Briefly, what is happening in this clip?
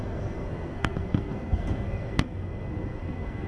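Interior running noise of a Class 707 Desiro City electric multiple unit on the move: a steady low rumble from the wheels and running gear.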